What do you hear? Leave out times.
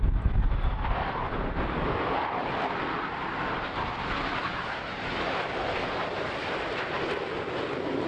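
Jet roar from four F/A-18 Hornet fighters flying past in formation, a loud, steady rush of engine noise.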